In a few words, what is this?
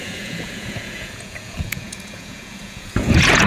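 scuba bubbles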